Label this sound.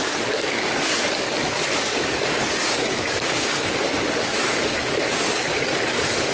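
broom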